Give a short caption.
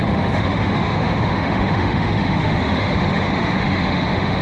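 Steady outdoor background noise, a low rumble with hiss over it and no distinct events.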